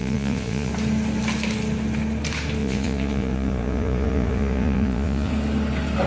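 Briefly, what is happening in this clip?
SANY crawler excavator's diesel engine running steadily under hydraulic load as it lifts and swings a bucket of broken rock.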